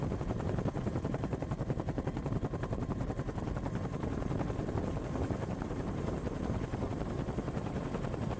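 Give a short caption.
Helicopter rotor and engine heard from on board, a rapid, even beating with a steady high whine over it.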